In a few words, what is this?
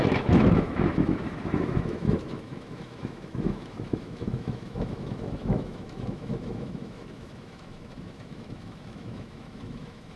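thunderstorm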